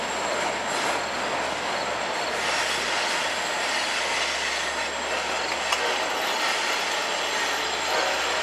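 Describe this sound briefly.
Long Island Rail Road push-pull train of bilevel coaches and DM30AC dual-mode locomotives passing close by: a steady rush of wheels on rail, with clacking over the joints.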